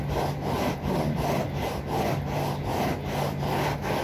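Brisk back-and-forth scrubbing of sofa upholstery by hand with a rag and Colgate toothpaste, about three strokes a second. The rubbing is lifting black grime off the discoloured sofa.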